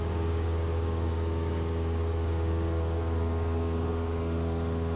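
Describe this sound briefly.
Cessna 172's piston engine and propeller at full throttle for takeoff and climb, heard inside the cabin as a loud, steady drone with a strong low hum.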